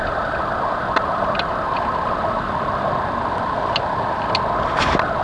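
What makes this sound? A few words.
pliers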